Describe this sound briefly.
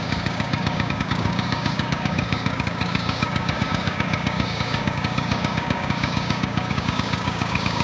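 The freshly rebuilt two-stroke single-cylinder engine of a 1956 Vespa Faro Basso scooter idles with a steady pulsing beat on its first run after 22 years unused.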